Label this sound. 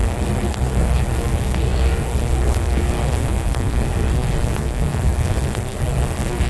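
rumble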